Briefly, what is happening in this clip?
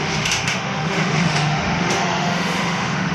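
Steady low machine hum with several short metallic knocks and clinks as the flour-mill wheel is handled on its shaft and bearing in a metal lathe.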